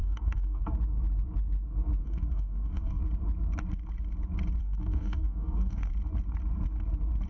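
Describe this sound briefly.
Wind buffeting the microphone of a camera on a mountain bike, with the rumble and rattle of the bike rolling over a dirt fire road and scattered knocks as the tyres hit stones.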